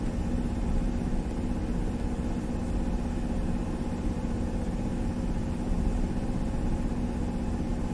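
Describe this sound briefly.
Cabin noise inside a BKM 333 trolleybus under way: a steady electric hum over road rumble and hiss, even throughout.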